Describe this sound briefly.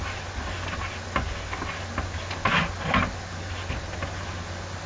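Irregular knocks, clicks and short scrapes from a paint roller on an extension pole being worked against a rough stucco wall, over a steady low hum.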